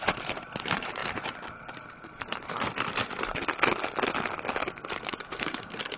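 Plastic dog-treat bag crinkling in quick, irregular crackles as a pug roots into it and tears at it with its mouth.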